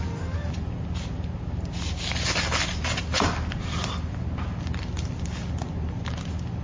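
A chef's knife sawing through a sandwich wrapped in brown paper, the paper crackling and rustling under the blade, ending in a sharp knock about three seconds in as the blade meets the wooden cutting board. Softer paper rustling follows as the wrapped halves are handled.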